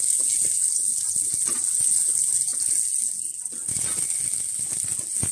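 Chopped garlic and onion sizzling in hot oil in a stainless steel pot, with a steady hiss, while a wooden spatula scrapes and taps against the pot as it is stirred.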